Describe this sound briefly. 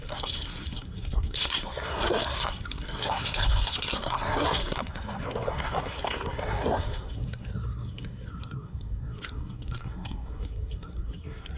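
Kayak paddle strokes: water splashing and dripping off the blades in irregular surges.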